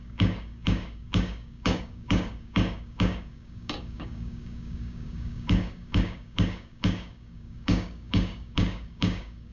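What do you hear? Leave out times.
Small ball peen hammer striking hot steel on an anvil, drawing out a taper.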